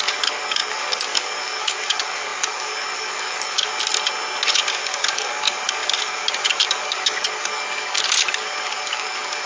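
Irregular light clicks, taps and brief scrapes as the fiberglass body shell and metal seat pan of a John Deere RX95 riding mower are handled and worked loose by hand.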